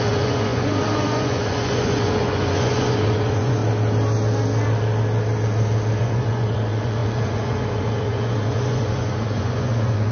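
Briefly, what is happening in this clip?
Volvo wheel loader with a front-mounted rotary snow blower, its diesel engine and blower running steadily under load as it cuts through deep snow and throws it out of the chute.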